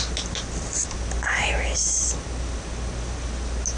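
Soft whispering or breathy voice of a person close to the microphone, with a few sharp clicks in the first half-second.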